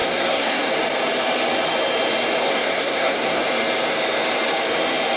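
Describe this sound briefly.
CNC lathe turning a metal workpiece, the cutting tool shaving off chips: a steady machine whirr with a few constant tones running through it.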